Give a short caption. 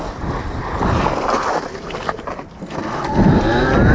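A 72-volt electric pit bike moving slowly through snow with uneven tyre and wind noise.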